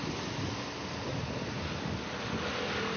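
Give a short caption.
Street traffic heard from a moving scooter: engines of passing scooters and cars over steady road noise.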